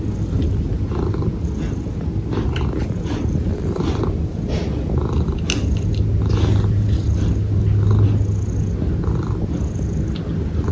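Domestic cat purring steadily, a faint low rumble that grows a little louder partway through.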